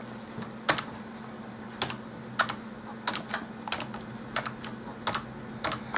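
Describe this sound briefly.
Computer keyboard keys pressed one at a time as a password is typed in: about fifteen separate, unevenly spaced clicks, over a faint steady hum.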